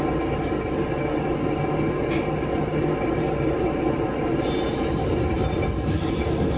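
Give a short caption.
KiHa 11 diesel railcar's engine running with a steady hum and a few steady tones.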